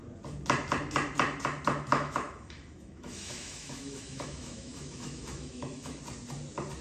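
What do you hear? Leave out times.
Broad-bladed kitchen knife chopping an onion on a wooden cutting board.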